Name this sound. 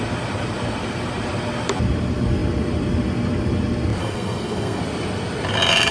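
squeak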